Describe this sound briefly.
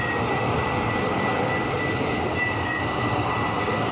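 Level crossing warning bells ringing in a fast, steady rhythm as a C-Train light rail train approaches and rumbles over the crossing. After a cut, a city bus's engine is running amid traffic.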